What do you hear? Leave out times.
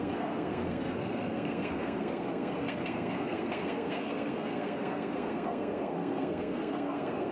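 Alstom R160 subway car pulling out of a station and running into the tunnel, heard from inside the car.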